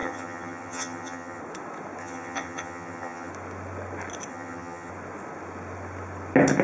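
Small metal clicks and scrapes as the bottom plate of a large steel ASSA padlock is worked loose by hand, with a louder metal clunk about six seconds in.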